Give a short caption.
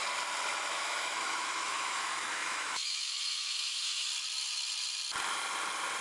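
CNC-converted Sieg X1 mini mill with a brushed spindle motor running at about 750 RPM, its small end mill cutting aluminium plate: a steady machining noise with a faint whine.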